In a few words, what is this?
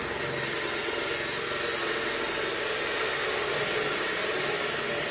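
drill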